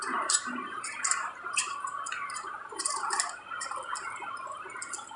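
A hand mixing moist grated raw potato with chopped green chillies and coriander on a steel plate: quiet, irregular light clicks and wet handling sounds.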